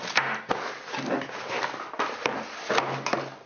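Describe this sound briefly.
Small cardboard boxes and plastic-bagged parts being handled on a table: rustling, scraping and many light knocks as a box lid is lifted off and the contents are pulled out.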